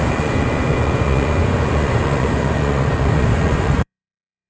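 Claas Lexion 8000 combine harvester running steadily as it cuts the field, a constant heavy machine drone that cuts off suddenly about four seconds in.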